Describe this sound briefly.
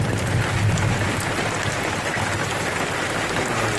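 Heavy rain falling steadily on pavement, with crackling drops.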